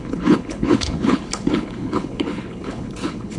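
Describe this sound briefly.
A person chewing a mouthful of crunchy breakfast cereal in milk.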